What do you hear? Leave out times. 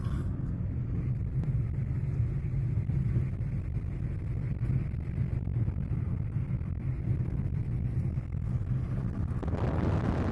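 Car driving at a steady speed, heard from inside the cabin: a continuous low rumble of engine and tyres on the road.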